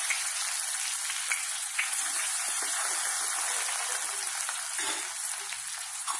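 Crushed ginger and garlic sizzling steadily in hot oil with mustard seeds and cumin, a tempering frying on low heat, with a few faint pops.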